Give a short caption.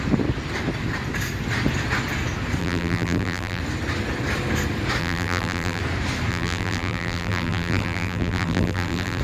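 Freight train of covered grain hopper wagons rolling past, a steady rumble of steel wheels on rail with a continuous clickety-clack over the rail joints.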